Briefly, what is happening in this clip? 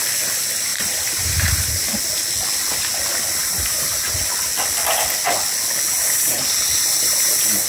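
Steady high-pitched outdoor hiss with scattered knocks and clunks as a red hydraulic ram pump is handled and set down on concrete.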